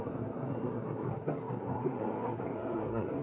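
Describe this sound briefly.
Running sound heard inside a Tobu 20000 series commuter train car in motion.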